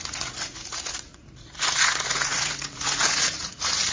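Parchment paper crinkling and rustling as a baked loaf is lifted out of its pan by the paper and set down on a cutting board. The crinkling gets louder about two seconds in.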